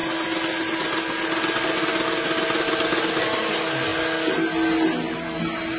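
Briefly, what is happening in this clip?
Hydraulic swaging press running, a steady machine hum with a constant tone, while its dies press a ferrule onto a steel wire rope.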